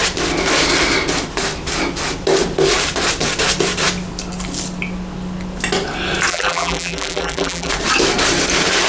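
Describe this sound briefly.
Shaving brush working Cella shaving soap lather onto a stubbled face: a continuous wet swishing and rubbing of the bristles.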